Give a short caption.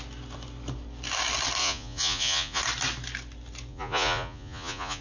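Butter knife sawing through a block of styrofoam.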